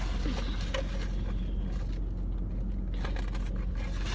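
Soft sipping through a straw and light handling of a large paper fast-food cup, with faint rustling and a small click about a second in, over a steady low hum.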